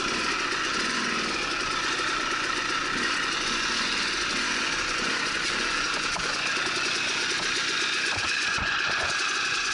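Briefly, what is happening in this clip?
Dirt bike engine running as it is ridden along a trail, the revs rising and falling with the throttle.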